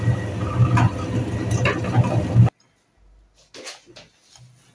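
Metal meat grinder running with a steady low hum and irregular clicks as it pushes colourful crumbly candy out of its plate. It cuts off abruptly about two and a half seconds in, leaving only faint rustling and clicks as the crumbs are handled.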